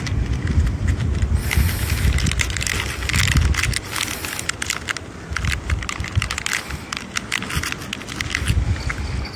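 A miniature dachshund moving about on gravel close by: a run of light clicks and crackles, busiest in the middle, over a low rumble that eases off about three and a half seconds in.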